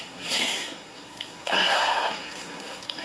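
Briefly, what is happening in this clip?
Close-miked eating sounds: chewing and mouth noises from forkfuls of baked ziti, with a few short, sharp breaths or sniffs.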